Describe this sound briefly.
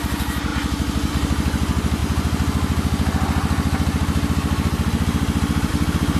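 Band saw running steadily while a teak beam is fed through the blade, its drive giving a constant mechanical drone.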